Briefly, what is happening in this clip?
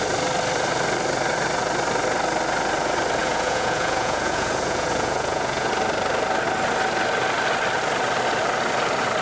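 Airbus (Eurocopter) AS365 Dauphin twin-turbine helicopter flying low overhead and hovering. The sound is a steady rotor and turbine noise with a high, continuous whine over it.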